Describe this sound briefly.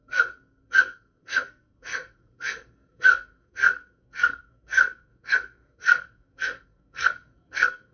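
Powerful breath of fire through an O-shaped mouth.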